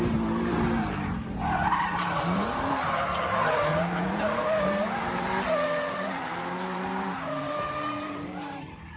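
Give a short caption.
Nissan 180SX drift car's engine revving up and dropping back again and again as it drifts, with tyres squealing.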